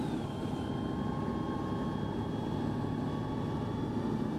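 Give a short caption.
Tank driving at speed, its engine running under load with a steady high whine.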